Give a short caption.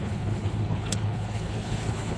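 Car interior noise while driving: a steady low rumble of engine and tyres on the road, with the engine hum shifting up and down in pitch several times.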